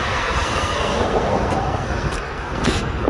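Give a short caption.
A Tesla's doors and rear seat being handled: a few sharp clicks and knocks.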